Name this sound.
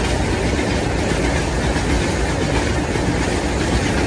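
train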